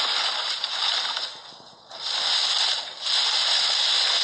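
Dry branches and brush rustling and crackling as a dog pushes through a brush pile, in stretches with a short pause about two seconds in.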